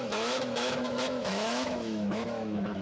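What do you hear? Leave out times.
Ford Falcon's engine held at high revs through a burnout, its pitch dipping briefly a few times, over the rough hiss of the spinning, smoking rear tyres.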